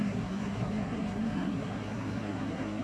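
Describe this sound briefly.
Diesel engine of an articulated lorry running at a steady low speed as the truck creeps through a tight turn.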